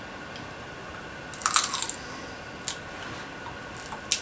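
Biting and chewing through the crisp shell of an edible giant water bug. A cluster of crunchy crackles comes about one and a half seconds in, then single sharp cracks a second later and near the end.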